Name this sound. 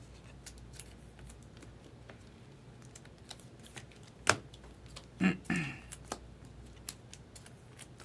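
trading cards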